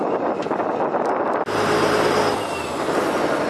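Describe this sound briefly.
Steady noise on the deck of a fishing boat at sea: the boat's engine running, mixed with wind.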